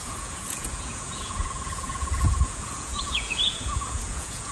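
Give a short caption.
Forest ambience.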